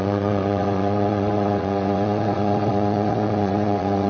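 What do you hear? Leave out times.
Shadow microlight's two-stroke engine and pusher propeller running steadily at one even pitch in flight.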